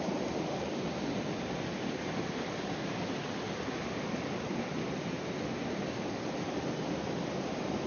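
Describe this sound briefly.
Small rocky stream rushing steadily over stones.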